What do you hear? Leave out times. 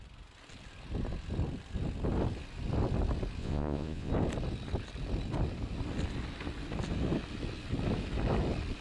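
Mountain bike rolling over a rough dirt singletrack: an irregular rumble of tyres and rattling frame over bumps, mixed with wind buffeting the microphone.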